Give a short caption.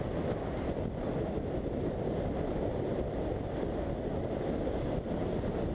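Steady wind rush over a helmet-mounted camera's microphone on a motorcycle at road speed.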